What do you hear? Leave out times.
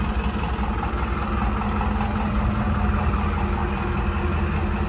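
An engine idling steadily, a constant low hum that holds the same pitch and level.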